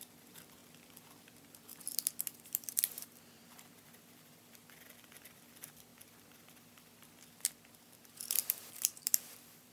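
Retractable gel pens being handled while swatching: two clusters of small sharp clicks and ticks, about one and a half seconds in and again near the end, over a faint steady hum.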